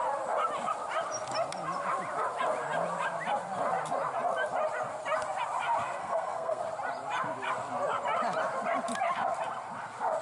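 A pack of hunting dogs barking and yelping together on the chase of a wild boar, many short overlapping yelps running together without a break.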